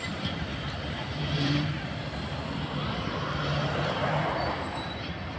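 Passenger train rolling away down the line: a steady low rumble of wheels on the track.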